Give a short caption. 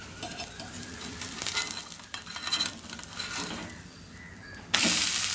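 A wheat adai frying in oil on a hot tawa: a low sizzle with a few light clicks and scrapes of a steel spatula.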